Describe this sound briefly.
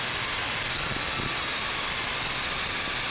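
MJX X101 quadcopter's motors and propellers whining in flight over a loud, steady hiss. The whine's pitch wavers slightly up and down.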